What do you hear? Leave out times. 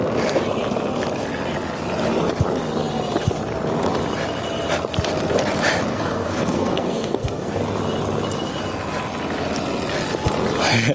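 Wind rushing over the microphone and tyres rolling on asphalt during an electric mini bike ride, with a few sharp knocks.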